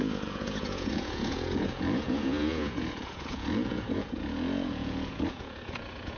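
Husqvarna enduro dirt bike engines revving up and down repeatedly as the bikes pull away at low speed on a trail.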